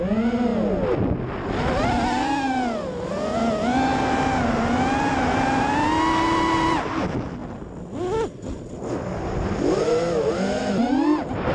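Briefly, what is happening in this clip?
FPV racing quadcopter's brushless motors and propellers whining, the pitch rising and falling as the throttle is worked through freestyle moves.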